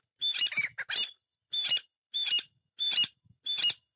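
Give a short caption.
Caged grey francolins (teetar) calling as decoys to draw wild partridges.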